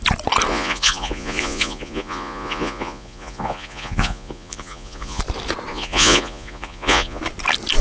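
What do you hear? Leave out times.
A person eating close to the microphone: irregular chewing, biting and crunching mixed with slurps.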